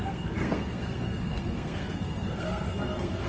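Steady low rumble of restaurant background noise, with faint voices of other people talking.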